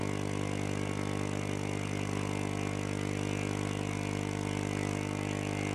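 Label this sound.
CNC mill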